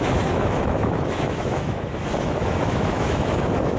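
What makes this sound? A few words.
wind and water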